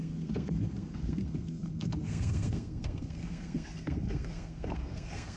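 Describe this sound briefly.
A small fishing boat's steady low hum with wind and water noise, broken by scattered clicks and knocks from handling the rod and the fish against the hull.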